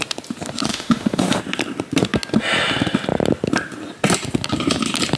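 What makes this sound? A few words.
handling noise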